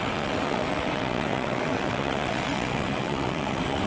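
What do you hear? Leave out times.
Steady drone of jet aircraft on an airport apron, a continuous rushing noise with a faint steady whine through it.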